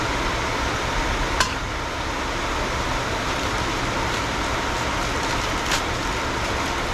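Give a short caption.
Scattered metallic clicks and knocks of hand tools and bolts as a motorcycle swing arm is fitted and bolted in, over a steady background hiss.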